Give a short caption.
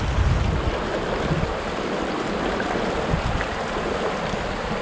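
Shallow mountain river rushing steadily over rocks.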